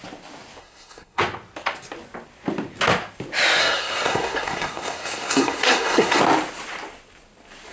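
A few sharp knocks and thuds, then a stretch of rustling and rummaging as a school backpack is opened and books and a magazine are pulled out of it.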